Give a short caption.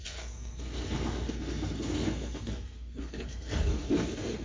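Close, irregular rustling and scratching of a hand rubbing a Shiba Inu's fur, with a few brief louder scrapes.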